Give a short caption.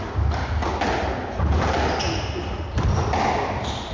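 A squash rally.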